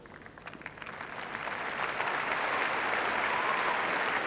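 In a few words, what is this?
applause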